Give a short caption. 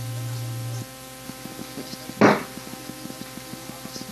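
A deep struck bell rings out and slowly fades.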